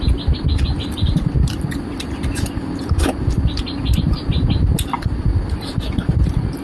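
Close-miked eating sounds: chewing with wet mouth smacks, and fingers mixing rice and curry against a steel plate, making many short soft clicks and thumps. A bird chirps a quick run of short high calls in the background for about a second near the start.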